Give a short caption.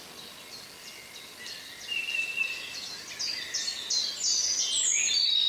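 Woodland songbirds singing, several overlapping songs of quick trills and whistled phrases.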